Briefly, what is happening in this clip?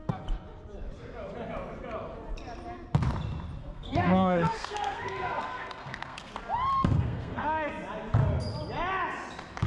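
Indoor volleyball play in a gymnasium: sharp hits of the ball and players' footsteps on the hardwood floor, mixed with players' shouts and calls, all echoing in the large hall.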